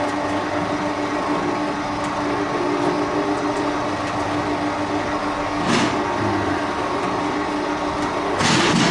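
Electric builder's hoist (TEA Beta 500) running steadily, its motor and winch giving a constant hum as it winds a bucket up the scaffold on its cable. A brief noisy burst about five and a half seconds in and a louder double burst about eight and a half seconds in break through the hum.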